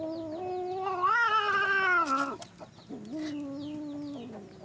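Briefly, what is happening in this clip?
Cats mating, with a series of drawn-out yowls.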